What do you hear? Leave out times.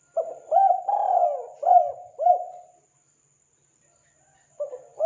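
Spotted dove cooing.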